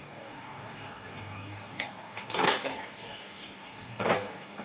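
Chilli powder and green chillies frying in hot oil in a stainless-steel karahi, over a steady low hum. The oil gives a few sharp spits, the loudest about two and a half and four seconds in.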